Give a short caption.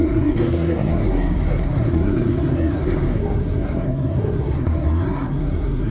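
A cargo riverboat's diesel engine running steadily, a loud low rumble with a constant hum tone riding over it. A few brief scuffing noises come and go.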